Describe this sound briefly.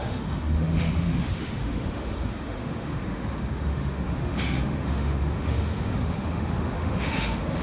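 Outdoor street background: a steady rumble of traffic and wind noise with faint voices, broken by a few short clicks.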